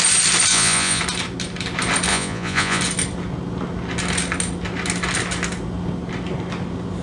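Whole coffee beans poured from a paper bag into a small stainless-steel dosing cup, rattling against the metal, while weighing out a 19-gram dose. A long pour comes first, then two shorter trickles of beans shaken in, with the paper bag crinkling; a steady low hum runs underneath.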